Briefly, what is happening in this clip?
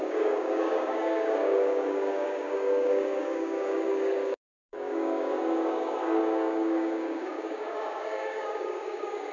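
Church choir singing a hymn in long held chords.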